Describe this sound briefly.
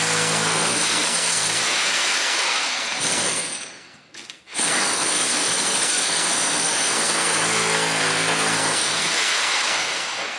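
An electric power tool running loudly and steadily off-camera, with a constant low motor tone.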